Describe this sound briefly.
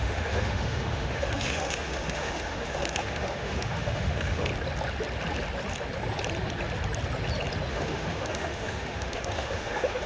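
Shallow stream water running steadily over stones, with a few faint ticks now and then.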